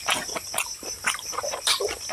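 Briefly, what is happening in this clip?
Close-miked mouth sounds of a person chewing a mouthful of rice and pork curry: many short wet clicks and smacks.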